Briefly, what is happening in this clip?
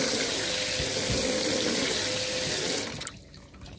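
A 1,000 gallon-per-hour electric bilge pump running, water rushing steadily as it empties the hull.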